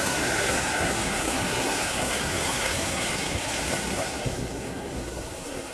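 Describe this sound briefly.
Engines of a large radio-controlled scale model Nakajima J1N Gekko twin-engine airplane running steadily on the ground with a buzzing drone.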